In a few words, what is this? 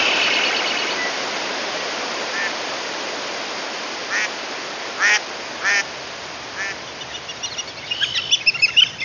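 river water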